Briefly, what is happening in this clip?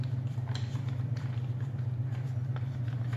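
Screwdriver working the Phillips screws of a motorcycle's shock-bolt locking piece, with scattered light metal clicks and scrapes over a steady low hum.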